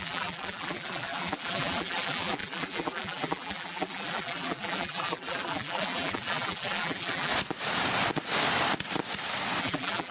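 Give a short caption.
Aerial fireworks display in a heavy barrage.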